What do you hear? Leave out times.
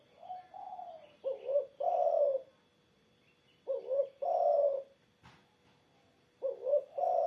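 Spotted dove (tekukur) cooing steadily.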